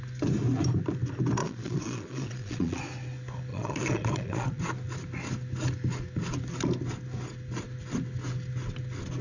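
Handling noise from a plastic magnetic system filter with brass valve fittings being offered up to copper pipework: irregular knocks, clicks and scraping of its body and fittings against the pipe and board, starting about half a second in, with a sharper knock a little past halfway. A steady low hum runs underneath.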